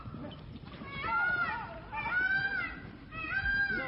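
A young goat bleating three times, each call long and high-pitched, about a second apart.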